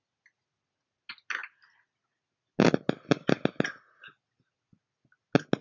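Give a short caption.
Small sharp clicks and light knocks as a screwdriver works a brass terminal screw on a plastic switch board and the board is handled.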